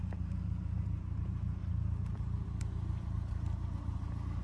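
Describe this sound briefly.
A 1982 Ford Capri's engine idling steadily. It is louder.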